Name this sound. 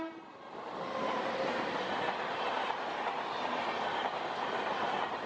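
train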